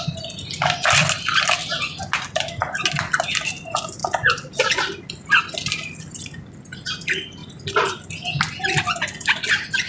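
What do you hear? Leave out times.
House crows pecking at grain in a plastic bowl and on concrete: a steady scatter of quick taps and clicks.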